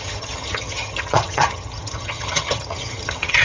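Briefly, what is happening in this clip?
Metal spoon clinking against a tin and a cast-iron Dutch oven as gravy powder is spooned onto a stew. There are a handful of sharp clinks.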